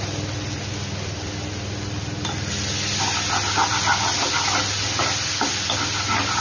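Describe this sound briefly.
A metal spoon stirring and scraping a thick onion-tomato masala around a frying pan as it sizzles in oil, over a steady low hum.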